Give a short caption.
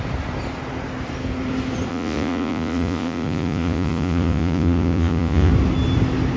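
Heavy machinery engines running steadily, a compact excavator working behind a dump truck, with a constant low hum and a rumble that rises and falls as it works.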